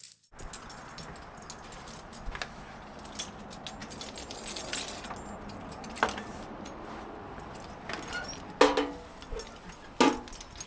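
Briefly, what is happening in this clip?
A bunch of keys jangling, along with handling clicks and rustles.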